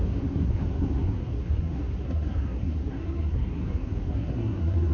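Steady low rumble heard inside a car's cabin as the car idles in line at an automatic car wash entrance.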